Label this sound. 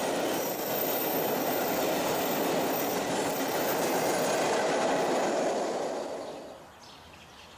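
passenger train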